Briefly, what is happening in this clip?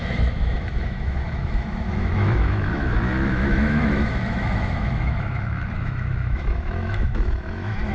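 Motocross bike engine revving up and down as the bike is ridden round a dirt track, heard from a camera mounted on the bike.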